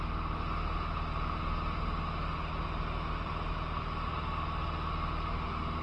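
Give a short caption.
Cessna 150's four-cylinder Continental O-200 engine and propeller droning steadily in flight, heard inside the cabin together with the rush of the airflow. The pitch and level hold constant.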